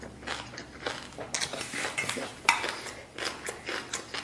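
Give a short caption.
A person eating close to the microphone: biting and chewing mouthfuls of stewed fatty pork belly, sauerkraut and rice, with many short clicks of wooden chopsticks against a steel bowl.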